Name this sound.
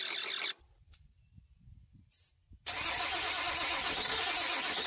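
diesel engine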